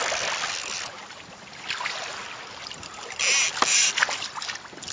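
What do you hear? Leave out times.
Choppy sea water slapping and splashing against a plastic fishing kayak's hull in irregular strokes.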